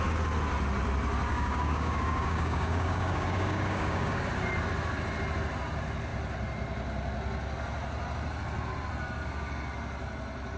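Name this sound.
truck engine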